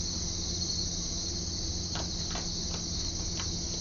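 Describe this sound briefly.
A steady chorus of night insects, crickets chirring high and continuously, with faint irregular clicks scattered through it.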